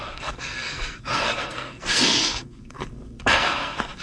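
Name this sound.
breathing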